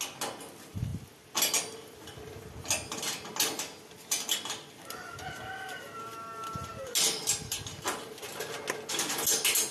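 Wire rabbit cage parts clinking and knocking as they are handled, with a rooster crowing once, about five seconds in.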